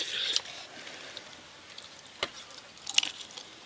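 A person eating rice and curry by hand: soft chewing and small wet mouth clicks, with a few sharper clicks about two and a half and three seconds in.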